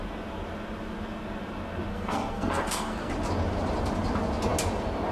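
Inclined elevator's automatic sliding cabin doors opening at a landing: a few sharp clicks and clunks from the door mechanism over a steady low hum, which grows a little louder from about halfway as the doors open.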